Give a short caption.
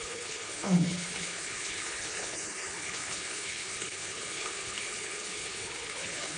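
Govindabhog rice frying in ghee in a metal pot on a low flame, a steady sizzle.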